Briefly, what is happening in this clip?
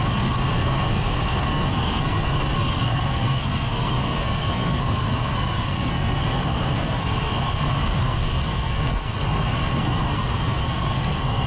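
Skis running over firm groomed snow with wind rushing on the microphone: a steady loud rushing noise with a low rumble.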